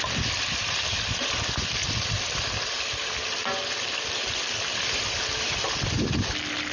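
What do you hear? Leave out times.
Chicken pieces deep-frying in hot oil in a wok, a steady sizzle, with the scrape and clink of a metal spatula against the wok now and then.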